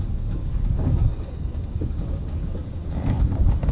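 Low, uneven rumble of a motorboat under way, its motor and hull on the water, with wind buffeting the microphone.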